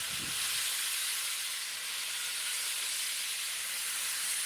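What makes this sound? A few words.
steam locomotive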